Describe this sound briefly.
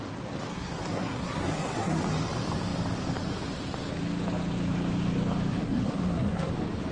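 A car drives slowly past on cobblestones.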